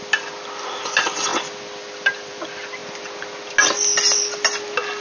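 Metal dishes and utensils clinking and scraping in scattered light knocks, with the loudest run of clatter about three and a half seconds in.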